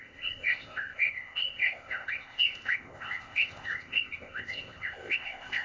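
Caged yellow-vented bulbuls chirping, a quick string of short notes several times a second. The birds hang cage beside cage, set against each other to spur them to sing.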